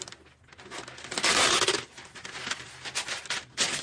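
Baking parchment being pulled off its roll and torn from the box, with one loud rip about one and a half seconds in, then rustling and crinkling as the sheet is laid flat on a baking tray.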